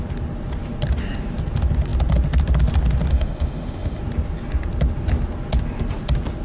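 Typing on a computer keyboard: a run of quick, irregular key clicks, with a couple of sharper, louder keystrokes near the end.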